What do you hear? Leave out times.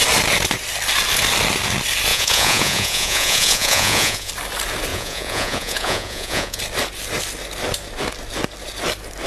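Refrozen shaved ice crunching as it is bitten and chewed close to a clip-on microphone, a rapid string of crisp crackles.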